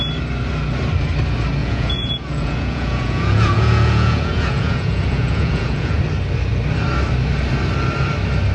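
Off-road buggy's engine running steadily as it drives along a bumpy dirt track. Two brief high-pitched beeps come about a second and two seconds in.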